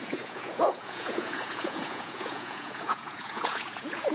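Water splashing and lapping as dogs wade and swim through shallow lake water, with a few short dog vocalizations. The loudest comes about a second in, and more follow near the end.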